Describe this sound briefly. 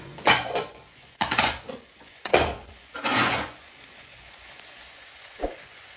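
A long metal ladle stirring and scraping cauliflower bhaji around a metal kadai, with the vegetables sizzling on the heat.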